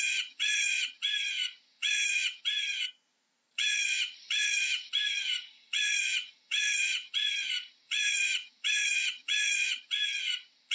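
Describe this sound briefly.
Eagle calling.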